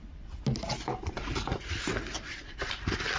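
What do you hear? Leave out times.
Paper banknotes and a cash envelope handled by hand: a few soft taps and paper rustles.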